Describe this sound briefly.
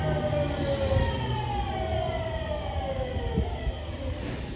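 JR Shikoku 7000 series electric train braking into a station. The whine of its inverter and traction motors glides down in pitch in several overlapping steps and grows quieter as the train slows to a stop.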